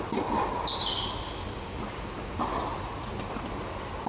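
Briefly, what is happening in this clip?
Tennis ball struck by rackets and bouncing on a hard indoor court during a rally: a string of sharp pops and thuds at uneven intervals, each with a short echo, along with a few short high squeaks.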